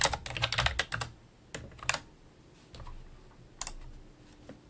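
Typing on a computer keyboard: a quick run of keystrokes in the first second or so, then a few scattered key presses.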